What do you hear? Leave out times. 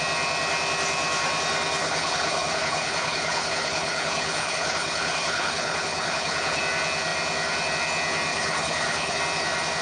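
Several Union Pacific diesel-electric locomotives running as the train moves slowly past: a steady engine drone with a high, even whine.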